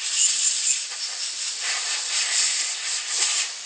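Compressed-air blow gun hissing as it blows water off a freshly vapor-honed aluminum intake manifold to dry it, with small rises and dips in level.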